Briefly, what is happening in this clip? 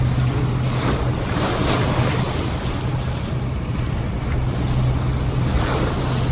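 Tour boat's engine running with a steady low hum, under heavy wind buffeting the microphone and the wash of water along the hull, with louder gusts now and then.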